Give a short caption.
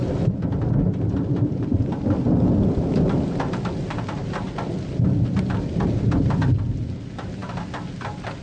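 Rolling thunder rumbling deep and low in two long swells.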